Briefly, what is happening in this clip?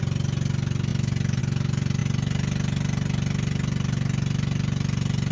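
Motorboat engine running steadily while under way, a constant low hum with the hiss of water and wind over it.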